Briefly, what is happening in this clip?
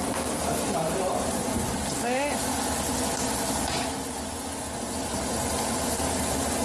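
Kitchen tap running into a stainless steel sink while cherry tomatoes are rinsed in their clear plastic clamshell under the stream, the water splashing off the box and fruit. A few sharp clicks and knocks from the plastic container being handled.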